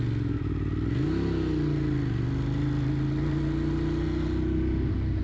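Motorcycle engine running under way, its pitch rising quickly about a second in and then climbing slowly, over a steady low wind rumble.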